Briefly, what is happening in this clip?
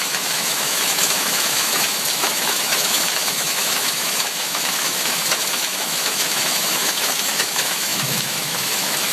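Hailstorm: hail and rain pelting the lawn, pavement and dead leaves, a steady, dense hiss of countless small impacts.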